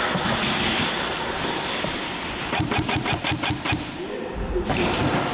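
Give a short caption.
Airsoft gunfire in an indoor plywood arena.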